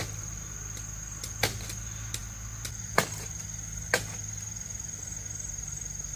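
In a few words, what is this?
bamboo chopping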